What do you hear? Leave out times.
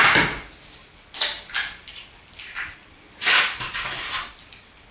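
Eggs being cracked by hand: a series of sharp knocks and crackles of breaking eggshell, with shells set down on a wooden table.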